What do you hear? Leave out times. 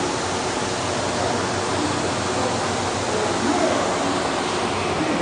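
Steady, even rushing noise with no change in level.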